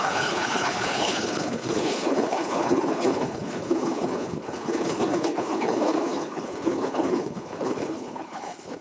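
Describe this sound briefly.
Sri Lanka Railways diesel train horn.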